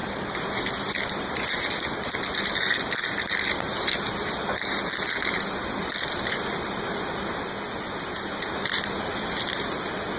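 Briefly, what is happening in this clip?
A cat's claws and paws scratching and rustling against a small crocheted ball toy and a yarn blanket.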